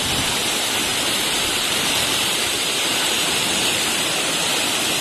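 Steady rushing of a tall waterfall, with water falling onto rock. A sudden brief dropout near the end, after which the rush comes back fuller and lower.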